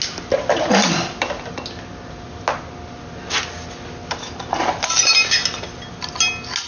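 Scattered light clicks and clinks, with a cluster of tinkling, ringing strikes about five seconds in: a fallen work lamp and the pieces of its broken glass bulb being handled.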